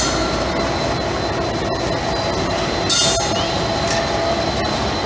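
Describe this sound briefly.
Passenger train rolling slowly over station tracks and pointwork, its steel wheels squealing against the rails.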